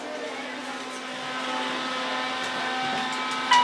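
Elevator running with a steady hum made of several held tones, and one short, bright ding near the end.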